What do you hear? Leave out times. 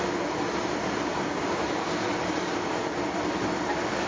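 MTR M-Train electric multiple unit running in a subway tunnel: steady rumble of wheels on rails.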